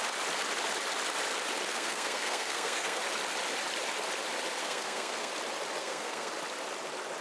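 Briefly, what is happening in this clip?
Small creek rushing and splashing over rocks, a loud steady rush of water.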